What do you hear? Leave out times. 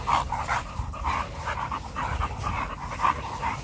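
Bully-breed dog panting rapidly and steadily.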